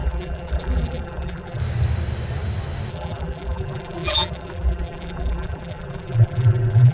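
Low steady background rumble, with one short, sharp, ringing click about four seconds in.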